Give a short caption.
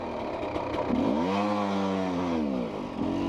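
Enduro dirt bike engine running under load, the revs rising and falling again and again as the throttle is worked over rough trail.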